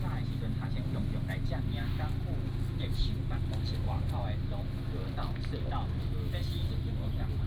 福澳碼頭, Nangan Township - walk into the cabin
In the dock, walk into the cabin